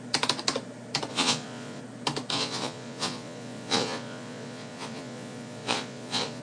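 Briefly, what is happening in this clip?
Typing on a computer keyboard.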